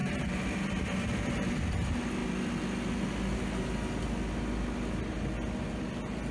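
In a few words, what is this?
vine trimmer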